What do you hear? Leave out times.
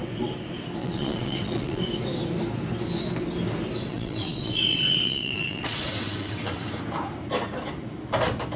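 Interior of a Toyohashi Railway 3500-series tram pulling into a stop, with a steady low running hum.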